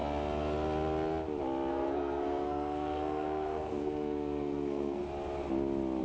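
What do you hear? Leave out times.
Honda CBR250RR parallel-twin engine through an aftermarket R9 GP SS exhaust while riding. The engine note climbs under throttle and drops sharply at each upshift, again and again.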